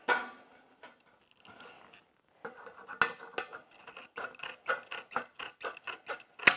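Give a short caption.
Tin snips cutting a leg out of metal window trim: a long run of short, crisp snips and clicks.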